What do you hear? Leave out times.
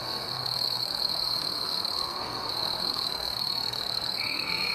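Night chorus of insects and frogs: a steady high-pitched insect trill throughout.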